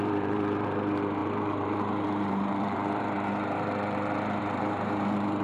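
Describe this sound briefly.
Gasoline walk-behind lawn mower engine running steadily and loudly as the mower is pushed across the grass.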